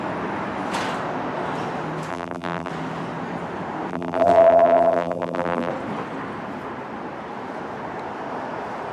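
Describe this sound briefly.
NYC Subway R62/R62A train running at the station with a steady rumble and a few sharp wheel clicks.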